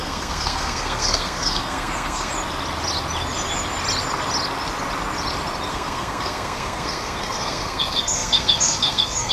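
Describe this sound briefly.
Small garden birds chirping in three quick runs of repeated high notes, over a soft steady outdoor hiss.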